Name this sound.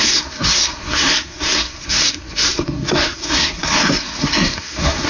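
handling noise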